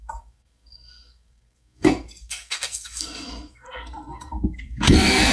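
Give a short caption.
Small cordless electric screwdriver running in two short bursts, driving in the airgun's trigger guard screws, after a few light clicks of metal parts being set in place.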